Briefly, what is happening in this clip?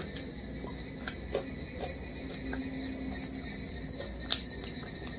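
Fingers mixing cooked rice on a plate, giving scattered soft clicks and squishes close to the mic.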